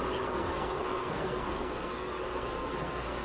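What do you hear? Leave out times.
Tobu 10000 series electric train running between stations, heard inside the motor car above its main controller: a steady running rumble with steady hum tones and the car's air conditioning going.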